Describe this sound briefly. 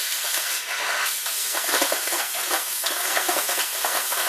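Air carbon arc gouging on a steel forwarder blade: a continuous crackling hiss.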